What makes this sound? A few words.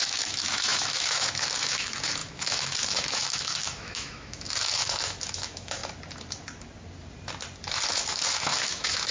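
plastic wrapper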